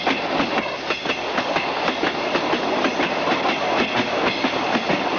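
Passenger train running along the track, heard from inside the carriage: a steady rumble with frequent short clicks of the wheels over the rail joints.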